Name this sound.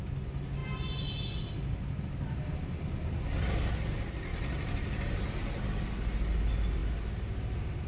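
rumble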